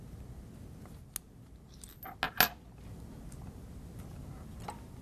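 Metal shell of a quarter-inch tip-sleeve plug being unscrewed and slid back, giving a few light metallic clicks and clinks: one about one and a half seconds in, a sharper quick pair around two and a half seconds, and a fainter one near five seconds.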